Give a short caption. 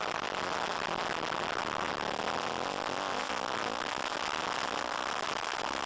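Off-road motorcycle riding fast on a dirt track, heard from an onboard camera: the engine and wind on the microphone blend into one steady, loud, distorted rush with no breaks.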